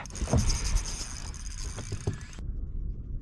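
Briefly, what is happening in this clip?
A spinning reel being wound in against a freshly hooked fish, its gears clicking and grinding irregularly under load.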